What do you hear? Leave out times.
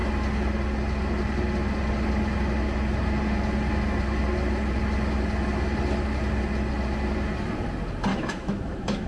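Hyundai excavator's diesel engine running steadily.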